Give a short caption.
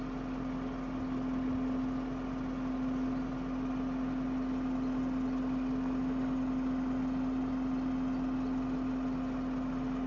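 An engine running steadily at a constant speed, with a strong steady hum over an even low rumble.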